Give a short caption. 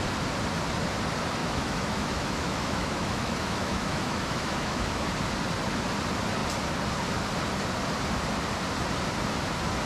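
Whitewater rapid rushing in a steady, even wash of churning water, the river running at about 943 cfs.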